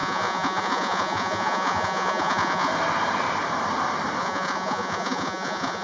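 Steady road traffic noise, an even wash of sound with no distinct bird calls standing out.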